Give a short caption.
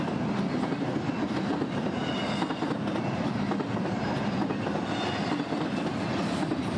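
Loaded double-stack container well cars of a freight train rolling past close by: a steady heavy rumble, with wheels clicking over the rail joints and short high wheel squeals.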